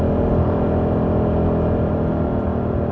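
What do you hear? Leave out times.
Yamaha Tricity 300's single-cylinder engine through its stock exhaust, heard from the rider's seat.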